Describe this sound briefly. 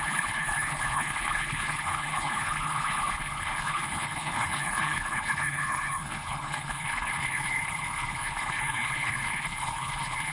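A Stock Car Brasil race car's V8 engine, heard from inside the cockpit, runs hard at steady high revs.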